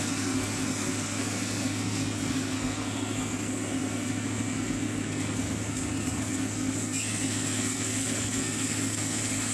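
Fire engine's engine running steadily at a constant speed to drive the pump feeding the hose, with a steady hiss over it.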